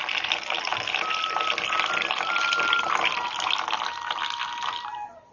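Coffee poured in a thin stream from a jebena into a small ceramic cup, a steady trickling fill that stops just before the end.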